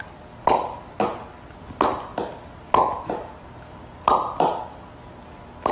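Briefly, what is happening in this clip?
Hollow popping sounds, about seven pairs: a sharp pop.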